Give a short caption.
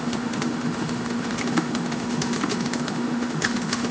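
Typing on a keyboard: a quick, irregular run of faint key clicks, over a steady low hum.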